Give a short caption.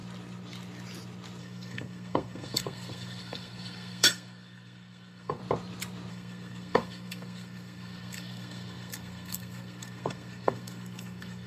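Eating at a table: a metal spoon clinking now and then against an enamel plate, with chewing, over a steady low hum.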